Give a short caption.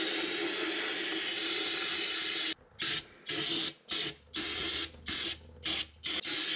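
Aerosol can of brake cleaner spraying into an open differential housing.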